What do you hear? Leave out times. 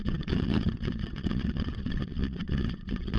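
Loud, steady rumble of wind and road noise on a handlebar-mounted camera as a dog-pulled bike rolls over a rough dirt road.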